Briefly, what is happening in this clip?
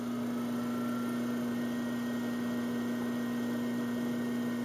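Electric pottery wheel motor running at a steady speed, a constant hum.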